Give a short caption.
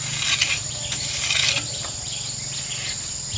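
Steady high chirring of insects.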